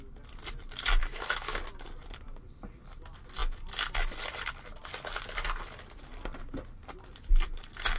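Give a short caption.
Foil trading-card pack wrappers crinkling and tearing as packs are handled and torn open.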